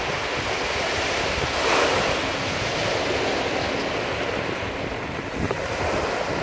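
Small sea waves washing onto the shore, one swelling louder about one and a half seconds in, with wind buffeting the microphone in a few low gusts near the end.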